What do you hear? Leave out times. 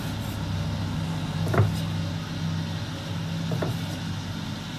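Kitchen knife slicing a block of konjac on a wooden cutting board.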